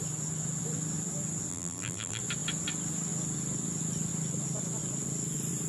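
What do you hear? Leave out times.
Crickets chirring: a steady high-pitched insect drone.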